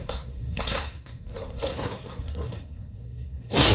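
Eating sounds at a table: a metal fork clinking and scraping in a glass bowl, and spicy instant noodles being slurped and chewed, in scattered short clicks and smears. A louder burst of sound comes about three and a half seconds in.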